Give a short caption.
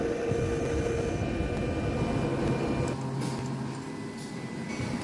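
Machine tools running in a workshop: a grinding machine's spinning grinding wheel and motor give a steady whine with hiss. The pitch of the whine changes abruptly several times as the machine setup changes.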